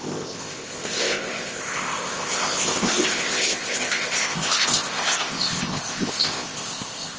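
Vehicle travelling on a rough, muddy gravel road: a steady rush of road and wind noise with scattered knocks and clicks from the uneven surface.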